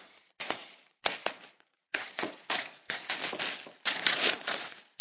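Gloved hands handling and posing a small plastic action figure beside its plastic packaging: soft, scattered rustles and clicks in short clusters with brief gaps between them.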